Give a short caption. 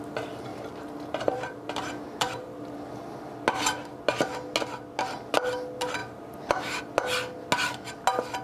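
A black spatula scraping and tapping a coated skillet as cooked ground beef is scooped out onto a plate, over a steady low hum.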